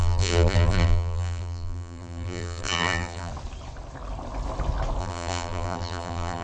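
Steel lid being set onto a stainless steel pot with a few metal clinks about a second in, then one sharp metal clank near three seconds in, followed by the soft steady sound of a curry simmering.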